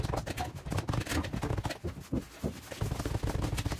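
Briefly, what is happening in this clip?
Long-pile exterior paint roller rolling paint onto a wall.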